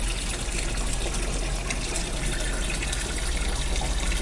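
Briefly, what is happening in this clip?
Wishing-well fountain running: a steady stream of water pours from its overflowing bucket and splashes into the foamy basin below.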